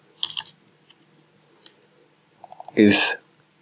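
Computer keyboard keys clicking in short clusters, about half a second in and again just before a spoken word near the end, as lines are entered in a code editor.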